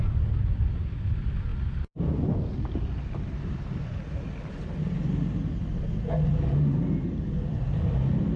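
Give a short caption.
Toyota FJ Cruiser's 4.0-litre V6 running as it drives off-road over rough ground, a steady low rumble with wind on the microphone.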